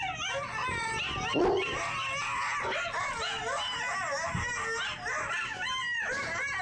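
Young Bouvier des Flandres dog howling, in wavering howls that rise and fall in pitch, mixed with yips and whimpers.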